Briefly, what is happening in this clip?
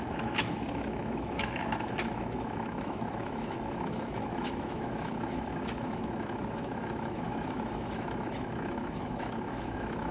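LeBlond sliding-bed engine lathe running under power with its spindle and large four-jaw chuck turning: a steady mechanical running sound from the machine.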